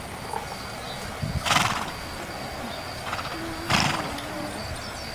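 Horse sounds: three short, noisy, breathy bursts about two seconds apart.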